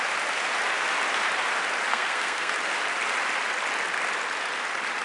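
A large audience of students applauding, a dense steady clapping that slowly fades toward the end.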